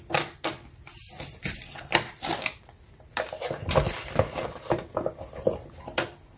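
Paper banknotes and clear plastic binder envelopes rustling and crinkling as they are handled, with many irregular small clicks and crackles.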